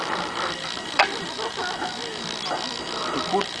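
A single sharp knock a little over a second in, the loudest sound here, with faint voices in between.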